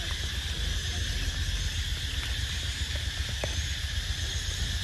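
Outdoor garden ambience: a steady insect hum over a low rumble, with a couple of faint short chirps and a single click a little past halfway.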